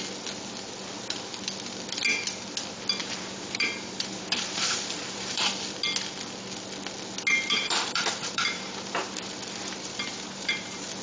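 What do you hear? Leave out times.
A spatula scraping and tapping irregularly against a nonstick frying pan while tomato paste and ground spices are stir-fried in a little oil, with light sizzling and a steady low hum underneath.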